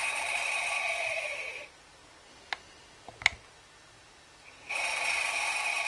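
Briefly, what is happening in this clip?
Breathing through a black rubber anesthesia mask and corrugated breathing hose.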